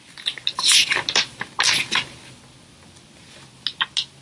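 Folded paper leaflet being unfolded by hand: crisp crackling and rustling of the paper in irregular bursts, then a pause and two short crinkles near the end.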